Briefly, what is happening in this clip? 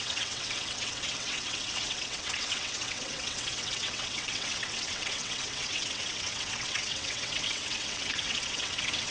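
Pieces of fish coated in turmeric and egg white deep-frying in hot oil: a steady crackling sizzle with many fine pops.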